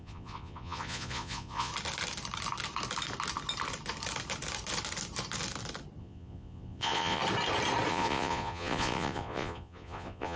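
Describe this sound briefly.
Plastic snack bags crinkling in several bouts as they are handled, folded and opened, with dark chocolate chips poured from a bag into a glass bowl of batter.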